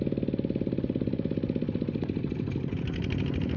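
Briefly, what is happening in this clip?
Kubota ZT155 single-cylinder diesel of a two-wheel walking tractor running hard with a fast, even chugging beat as the tractor is driven to get itself and its loaded trailer out of deep mud.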